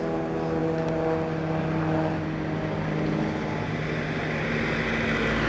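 Car engine running steadily, with a broad rushing road noise building over the last couple of seconds.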